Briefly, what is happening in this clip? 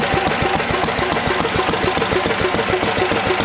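Lister D single-cylinder stationary engine running steadily, its firing strokes making a rapid, even beat that does not change; it is running smooth.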